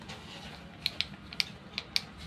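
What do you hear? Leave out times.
The small electric drive motor of a toy remote-control F1 car whines as the car drives, its pitch rising and falling as it speeds up and slows.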